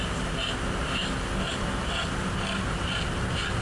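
X-Acto knife blade scraping the seam line off a wet, soft-fired porcelain greenware doll head, in short strokes about two a second, over a low steady background rumble.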